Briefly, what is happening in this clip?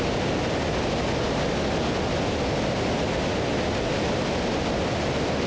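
Steady rush of wind over a camera mounted on the outside of a light aircraft in flight: a loud, even noise weighted to the low end, with no distinct engine or propeller tone standing out.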